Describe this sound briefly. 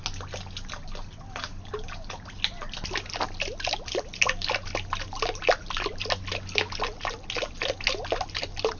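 Water dripping and trickling into a small pond, a dense, continuous patter of drops.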